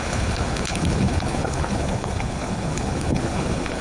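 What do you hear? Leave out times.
Littoral explosions where lava meets seawater at a collapsing ocean-entry lava bench: a steady rumbling rush with scattered sharp cracks and pops.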